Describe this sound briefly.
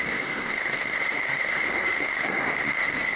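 Male European nightjar churring.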